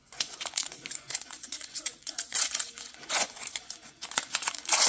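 Foil wrapper of a Panini Contenders football card pack crinkling in the hands as it is handled and pulled open, a string of sharp crackles that are loudest about three and a half seconds in and again near the end.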